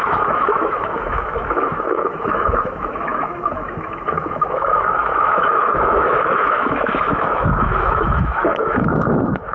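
Stream water heard underwater through the camera: a muffled, steady rush with gurgling. Heavier low churning of bubbles and splashing swells up near the end.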